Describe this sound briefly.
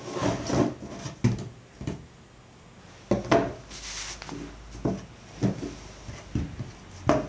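Thin wooden slats of flexible, slit-cut wooden modules clacking and knocking against each other and on a wooden tabletop as they are handled and bent. The knocks come at uneven intervals, with short rubbing or sliding sounds in between.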